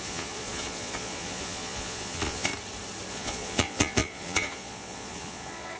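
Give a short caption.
Bell pepper and onion strips sizzling in a stainless steel frying pan.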